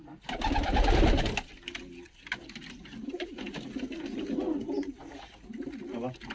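Domestic pigeons of Georgian fighting breeds cooing in a loft, low wavering coos repeating over and over. About half a second in there is a brief loud scuffling noise.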